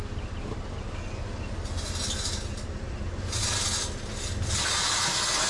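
A vehicle engine running with a steady low rumble, broken by three bursts of hissing noise about one and a half, three and a half and four and a half seconds in, the last one the longest and loudest.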